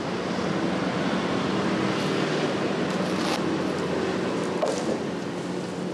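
Steady hiss of spring roll wrapper dough being rubbed and dabbed onto a hot, steaming griddle, with two short taps about three and a half and four and a half seconds in.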